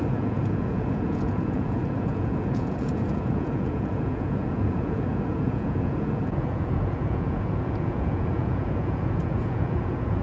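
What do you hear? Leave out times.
Steady cabin noise of a Boeing 737 MAX 8 airliner in cruise: a broad low rumble of airflow and CFM LEAP-1B engines with a faint steady hum.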